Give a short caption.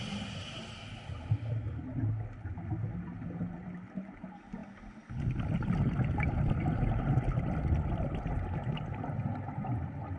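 Scuba diver breathing underwater through a regulator: a few hissing inhalations and longer rumbling, gurgling spells of exhaled bubbles.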